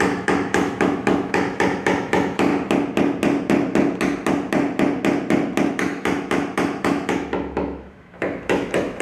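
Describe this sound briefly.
Small hammer striking a tap-down punch held against a car roof panel in paintless dent repair, knocking down the metal around a dent.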